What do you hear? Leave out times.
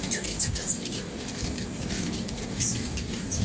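A crowd of hummingbirds at feeders: a steady chatter of many short, high, squeaky chirps and chips overlapping one another, over a low rumble.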